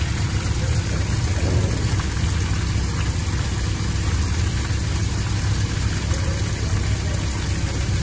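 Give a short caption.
Mack Granite rolloff truck's diesel engine idling steadily, with liquid draining from a tipped organic-waste compactor container and splashing onto the pavement.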